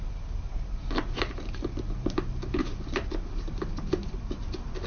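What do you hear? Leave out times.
Plastic timing belt cover of a Subaru EJ25 engine being pressed into place by hand: scattered clicks and scrapes of plastic and rubber gasket against the engine.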